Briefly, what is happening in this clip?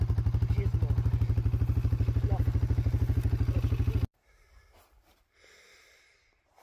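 Suzuki KingQuad quad's single-cylinder engine idling with a fast, even putter.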